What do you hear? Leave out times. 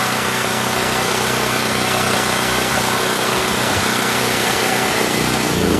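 Predator 9000 portable generator's single-cylinder gasoline engine catching on its electric starter, which is powered by a Milwaukee M18 power-tool battery in place of its own starter battery, and rising to a steady run.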